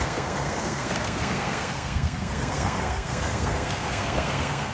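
Sea surf washing steadily onto the beach, with wind rumbling on the microphone.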